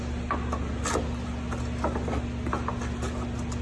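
Ratchet working a cap-style fuel filter wrench to loosen a tight spin-on fuel filter on a Cummins X15 diesel: scattered sharp metal clicks and knocks, irregularly spaced, over a steady low hum.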